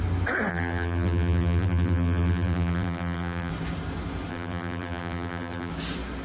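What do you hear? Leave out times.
Steady low hum of shop machinery.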